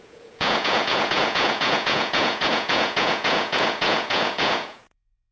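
VHS-D1S bullpup carbine in .223 Rem, modified for film use, firing blanks in a rapid string of about eighteen shots, roughly four a second, for some four seconds, then cutting off suddenly.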